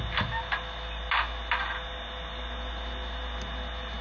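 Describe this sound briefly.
Loudspeaker of a Piko BR 240 H0 model locomotive's sound decoder playing its engine-room door sound over a steady electric hum.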